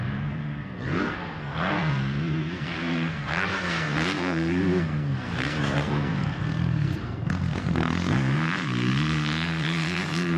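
Four-stroke Suzuki motocross bike revving hard on a dirt track, its engine note repeatedly climbing and dropping every second or so as the throttle is opened and chopped through corners and shifts.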